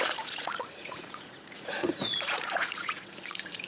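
Water trickling and splashing lightly, with scattered small clicks and crackles. A short, high, falling chirp sounds about two seconds in.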